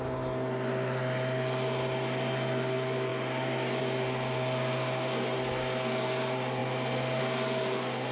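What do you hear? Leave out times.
Stihl gas-powered leaf blower running at a steady engine speed, its engine drone under the rush of air from the nozzle.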